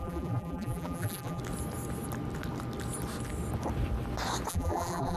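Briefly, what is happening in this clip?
A small long-haired dog chewing and licking a plush ball toy.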